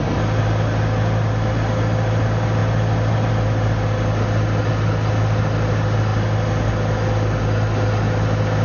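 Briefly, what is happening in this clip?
Steady drone of a light aircraft's engine and propeller heard inside its cabin in flight.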